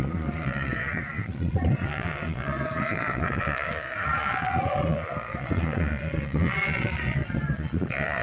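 A large flock of sheep bleating, many calls overlapping without a break.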